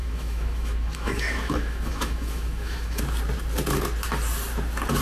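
Hands handling a cardboard shipping box: scattered scrapes, rustles and light knocks on the cardboard, with one sharp tap about five seconds in, over a steady low hum.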